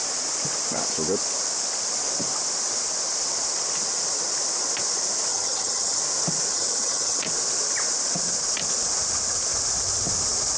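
A steady, high-pitched chorus of insects droning without a break from the bush along the riverbank. A couple of sharp knocks come through it late on.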